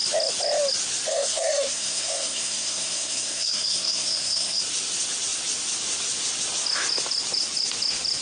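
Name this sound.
bird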